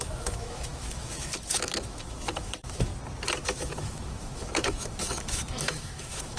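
Short plastic scraping and clicking, about eight strokes, as a gloved hand twists the 2-inch PVC slip union and pipe into place on a pool pump's inlet.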